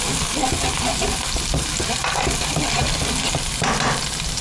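Minced garlic sizzling in olive oil in a nonstick frying pan, while a wooden spoon scrapes and taps against the pan as it is stirred. There are a couple of louder knocks about four seconds in and near the end.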